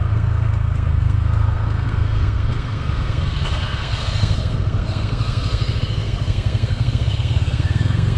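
Yamaha R15 V3 motorcycle's 155 cc single-cylinder engine running at low speed as the bike rolls slowly, a steady low hum.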